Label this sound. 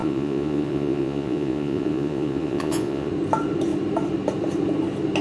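pot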